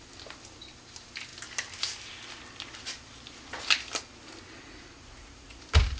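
Light clicks and rubbing of gloved hands handling a greased rocket motor tube, then one dull thump about six seconds in as the tube is stood upright on a table.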